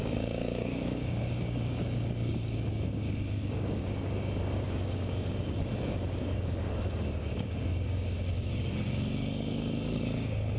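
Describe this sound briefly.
Harley-Davidson Nightster's V-twin engine running under way, its pitch rising and falling again and again as the bike accelerates out of corners and backs off into them.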